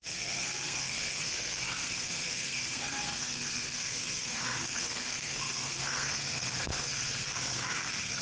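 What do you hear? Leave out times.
Water poured in a thin stream into a ceramic bowl of semolina, a steady splashing hiss.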